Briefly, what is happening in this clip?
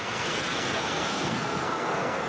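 Freight train of tank-container and container wagons passing close by on the rails.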